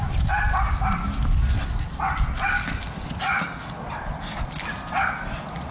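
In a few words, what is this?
dog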